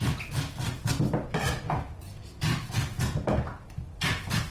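Knife blade shaving the soft outer husk off a young Thai coconut in a series of short scraping cuts, several a second, with a couple of brief pauses.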